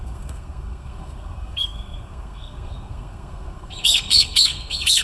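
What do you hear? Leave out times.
Common kingfisher calling with sharp, high piping notes.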